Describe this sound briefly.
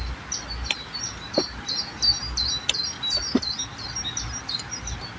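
Small birds chirping and twittering over a low rumble.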